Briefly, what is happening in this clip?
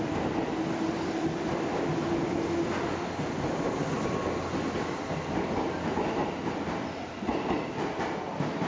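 Seibu 4000 series electric train pulling out of a station and gathering speed.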